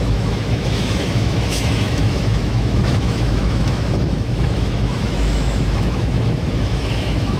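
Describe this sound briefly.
Mitsubishi Canter truck driving, heard from inside the cab: a steady low engine rumble mixed with road and wind noise.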